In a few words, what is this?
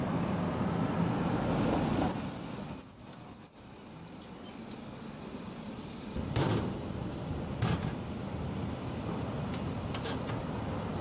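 siren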